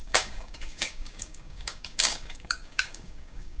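A metal spoon scraping and clinking against a glass jam jar as jam is scooped out, in several short scrapes with a sharp clink near the end.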